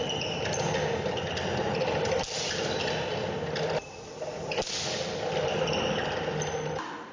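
Wimshurst machine's hand-cranked disks spinning with a loud, steady whir, broken by two sharp cracks about two and a half and four and a half seconds in. The whir falls away about six and a half seconds in as the disks slow.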